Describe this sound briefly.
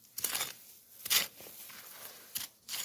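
Short-handled hand hoe (homi) scraping and chopping into clumpy soil in a series of irregular strokes, with loose soil and clods scattering, as sweet potatoes are dug up.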